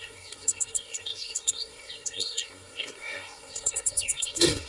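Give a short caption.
Loten's sunbird chicks begging at the nest: rapid runs of very high, thin cheeps mixed with quick swooping chirps.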